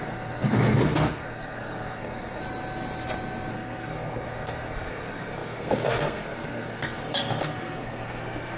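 Machined metal parts of a handmade lathe chuck being handled and knocked together: two loud metal knocks about half a second in, a cluster of clinks around six seconds, then a few lighter clicks. A faint steady hum runs underneath.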